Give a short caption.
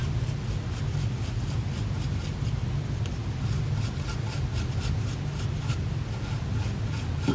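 Small bristle paintbrush sweeping metal shavings off a key-cutting machine's clamp and freshly cut key blank: many quick, light brushing strokes over a steady low hum.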